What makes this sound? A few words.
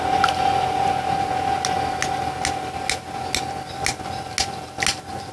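fishing reel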